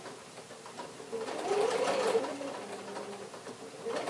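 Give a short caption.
Electric sewing machine stitching through several layers of fabric.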